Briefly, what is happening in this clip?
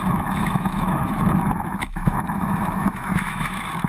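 Skis running over snow at speed, with wind rushing past a GoPro mounted low by the skis: a loud, continuous rumbling rush, with an occasional sharp knock.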